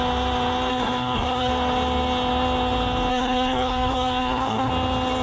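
A football commentator's single long held shout of "goal", kept on one steady pitch for several seconds, over stadium crowd noise.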